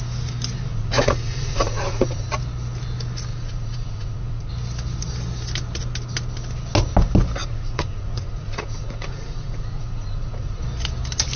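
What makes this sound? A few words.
card pack wrapper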